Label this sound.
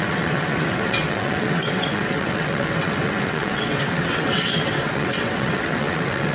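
cutlery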